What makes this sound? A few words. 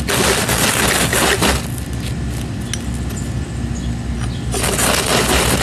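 ferro rod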